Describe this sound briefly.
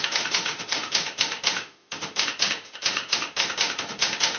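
Brisk typing on a 1972 Brother Wizard Automatic manual portable typewriter.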